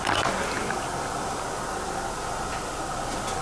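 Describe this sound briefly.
Domestic cat pawing at wet toilet paper in a toilet bowl: a few faint clicks.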